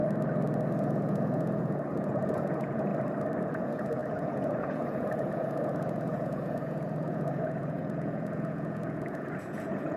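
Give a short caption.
Muffled underwater pool ambience picked up through an action camera's waterproof housing: a steady rushing noise over a low hum that shifts in pitch a few times.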